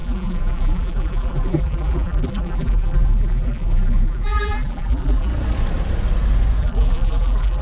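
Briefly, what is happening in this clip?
Steady low road and engine rumble inside a moving car's cabin.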